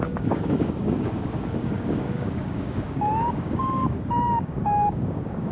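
Wind rushing over the microphone in flight under a paraglider. A little past halfway come four short beeps from a flight variometer, each at a slightly different pitch; beeping of this kind signals that the glider is climbing in lift.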